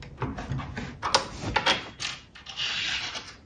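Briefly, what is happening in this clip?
Lego Technic plastic parts being handled and fitted together by hand: scattered clicks, knocks and rubbing as a brick and an axle are pushed into the launcher mechanism.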